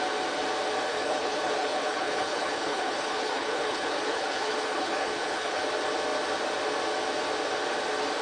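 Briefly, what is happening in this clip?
Cooling fans of an HP ProLiant DL380 G3 server running steadily: an even rush of air with a constant whine made of several pitches.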